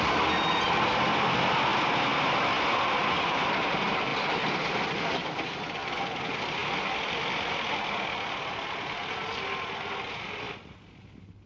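Small van's engine running with road noise, pulling up and then running steadily. The sound eases a little, then cuts off suddenly near the end as the engine is switched off.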